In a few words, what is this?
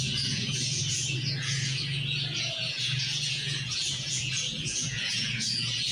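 pouring water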